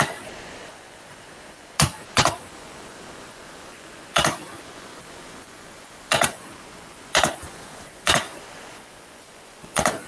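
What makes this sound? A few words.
computer keyboard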